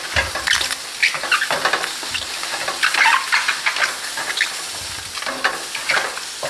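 Sliced white mushrooms sizzling in a stainless steel skillet while a silicone spatula stirs them, with repeated short scraping sounds of the spatula against the pan.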